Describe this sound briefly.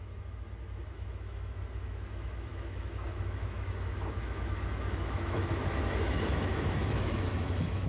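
DE10 diesel-hydraulic locomotive running toward and past with its train of passenger coaches, with a steady low engine hum and the rumble of wheels on rail.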